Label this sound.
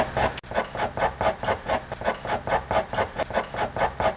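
pencil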